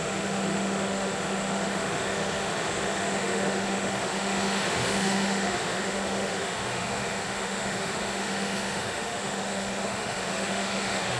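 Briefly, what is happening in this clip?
Liebherr 996 mining excavator running under load while loading a haul truck: a steady, unbroken machine drone with a held low tone.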